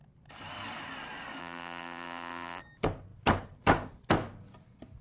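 Cordless drill driving a pocket screw into a wooden leg, running steadily for about two seconds, followed by four sharp knocks on wood in quick succession.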